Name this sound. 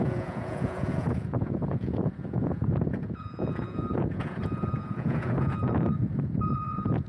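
backup alarm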